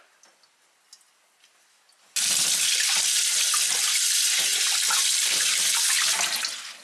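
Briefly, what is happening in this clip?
Kitchen tap water running into a stainless steel sink as vegetables are rinsed, with small handling clicks and splashes in between.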